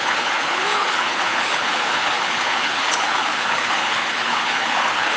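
Car driving at speed through a road tunnel, heard from inside the cabin: a steady rush of tyre and engine noise.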